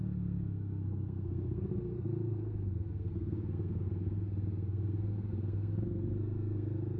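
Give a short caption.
Suzuki GSX-R150's single-cylinder engine running through a WRX GP5 K1 aftermarket full-system exhaust while riding. The engine note rises and falls several times with throttle and gear changes.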